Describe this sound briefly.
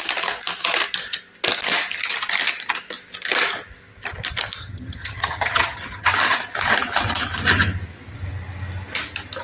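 Foil sachet of ice cream mix powder crinkling in irregular bursts as it is handled and shaken out over a bowl of milk.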